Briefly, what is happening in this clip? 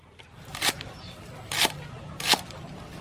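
Cleaver chopping on a wooden chopping block.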